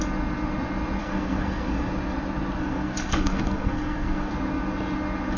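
A few sharp, scattered clicks of a computer keyboard and mouse, over a steady low electrical hum.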